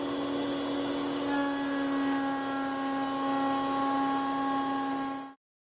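Table-mounted router spinning a 1/2-inch up-cut spiral bit and cutting a rabbet in a hardwood frame piece pushed past it along the fence. A steady whine over a hiss, with higher whining tones joining about one and a half seconds in; the sound stops abruptly near the end.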